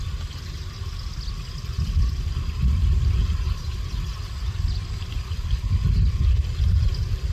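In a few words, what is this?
wind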